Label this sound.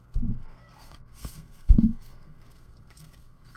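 card wrapper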